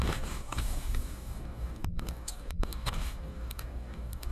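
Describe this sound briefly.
Typing and clicking on a computer keyboard, with scattered key clicks.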